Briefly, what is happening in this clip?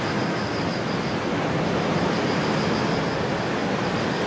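Steady outdoor background noise, an even rushing like distant traffic or wind, with a faint, high, rapidly pulsing chirp running through it.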